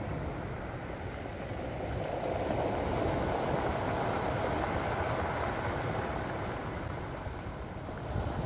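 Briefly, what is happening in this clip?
Sea waves at high tide breaking and washing up a pebble beach.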